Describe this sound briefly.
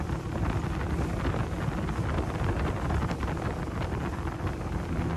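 Yamaha 115 outboard motor running at cruising speed, a steady low hum under heavy wind rush on the microphone and rushing water from the hull and wake.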